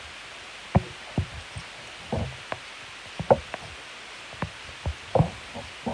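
A dozen or so irregular knocks and taps, coming at uneven intervals about half a second to a second apart, some with a short dull thud.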